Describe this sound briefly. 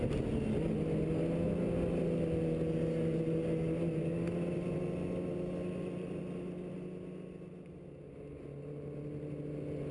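Yamaha snowmobile engine pulling away and running at steady trail speed.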